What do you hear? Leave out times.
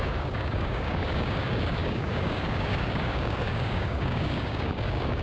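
Steady wind buffeting on the microphone of a Yamaha XMAX 250 maxi scooter ridden at road speed: a dense, even low rumble, with the scooter's running and tyre noise under it.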